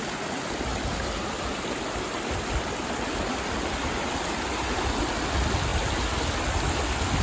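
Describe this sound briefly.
Rushing river water, a steady even rush.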